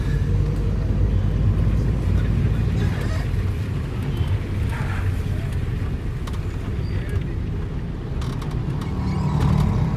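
Steady low rumble of street traffic, with auto-rickshaw and motorbike engines running, and faint voices of passers-by heard now and then.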